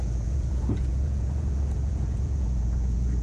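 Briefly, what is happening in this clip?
A vehicle driving, its engine and road rumble low and steady as heard from inside the cab. A faint, steady high buzz of a periodical cicada chorus (Magicicada cassini) sits behind it.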